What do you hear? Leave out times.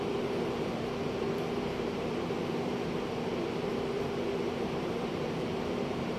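Refrigeration evaporator fans of a chilled cutting room running steadily: an even whirring hiss with a low, steady hum.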